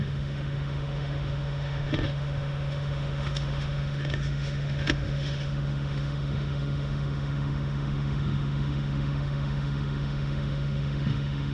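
A steady low motor hum that holds an even pitch, with a few faint clicks over it.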